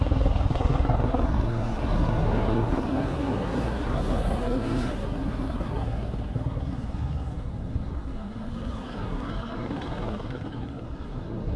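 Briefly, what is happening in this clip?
Police helicopter flying overhead, its rotor and engine running steadily.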